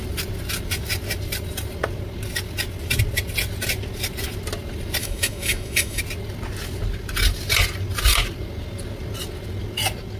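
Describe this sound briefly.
Small kitchen knife cutting and peeling a fresh apple: crisp cuts through the flesh and runs of quick small ticks as the skin is pared away. Several sharp knocks stand out.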